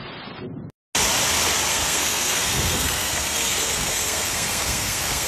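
Floodwater pouring down a stepped lane, cut off about half a second in. Then a steady, loud hiss of heavy rain and rushing floodwater in a flooded street.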